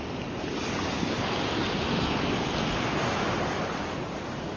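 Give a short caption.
Ocean surf breaking and washing around the legs of a wader standing in it, with wind blowing on the microphone.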